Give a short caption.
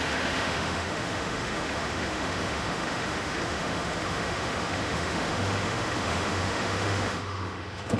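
Mercedes-Benz sedan taxi pulling up to the curb and idling, a steady engine hum.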